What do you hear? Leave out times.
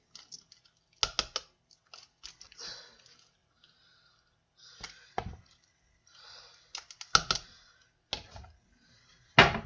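Metal spoon scraping and tapping against a plastic mixing bowl and a plastic cup while soft pudding is scooped out and spooned in: irregular scrapes and clicks.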